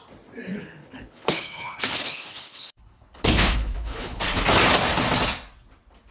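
Crashing and breaking: a short shattering crash with a ringing edge about one and a half seconds in, then a louder, longer crash with heavy low thuds as a man jumping on a bed comes down onto it.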